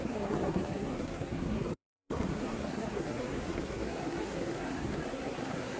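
Fast river current rushing steadily over a concrete weir apron and churning into whitewater. The sound cuts out briefly about one and a half seconds in.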